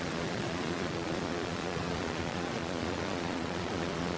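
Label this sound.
river rapids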